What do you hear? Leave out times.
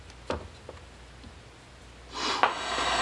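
A few light clicks of pliers and small parts being handled.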